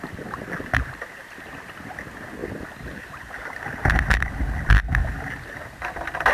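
Plastic whitewater kayaks knocking and scraping against a concrete bank as a boat is launched, with water sloshing around the hulls. There is one knock early on and a cluster of loud hollow thumps about four seconds in.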